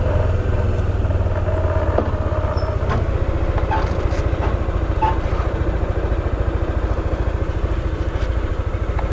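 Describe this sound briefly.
Yamaha scooter engine running at idle with a steady, even rumble.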